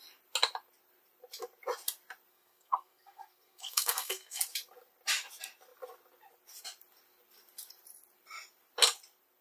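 Small irregular clicks and rustles of wires and crimp terminals being handled and set into the alligator clips of a helping-hands stand, with a sharper knock near the end.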